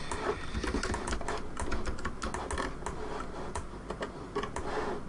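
Computer keyboard keys and mouse buttons clicking, many irregular clicks in quick succession.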